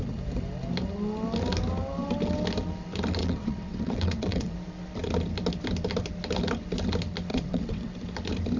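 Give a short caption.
Computer keyboard typing: quiet, irregular runs of keystrokes as code is entered.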